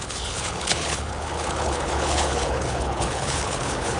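Rustling and handling of an object close to the microphone, with a few light clicks, over a steady low rumble.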